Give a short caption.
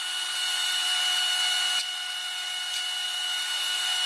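Drill press spindle running with a steady whine while a twist drill cuts down through a metal part.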